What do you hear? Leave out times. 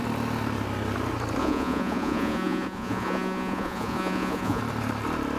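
Suzuki DR-Z400SM's single-cylinder four-stroke engine running under way, its pitch rising and falling several times as the throttle opens and closes.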